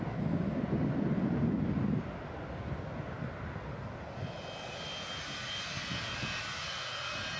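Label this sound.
jet airliner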